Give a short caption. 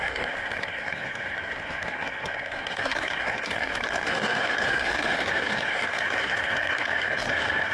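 Modified race car engine running at racing speed, heard through heavy rattle and wind rush on the onboard camera. The engine note rises several times as the car accelerates out of corners.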